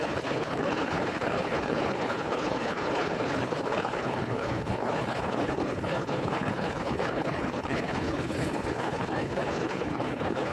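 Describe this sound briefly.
Steady loud rush of road traffic and wind on the microphone.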